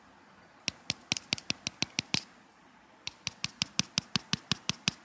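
A rapid series of sharp clicks or taps: a quick run of about eight starting about a second in, a short pause, then a steady train of about four to five a second.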